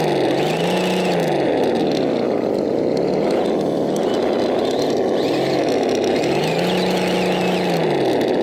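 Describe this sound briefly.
Vaterra Ascender RC rock crawler's electric motor and geared drivetrain whining under load as it claws up a loose dirt bank. The pitch rises and falls over and over as the throttle is pushed and eased.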